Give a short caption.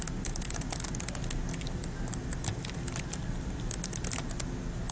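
Typing on a computer keyboard.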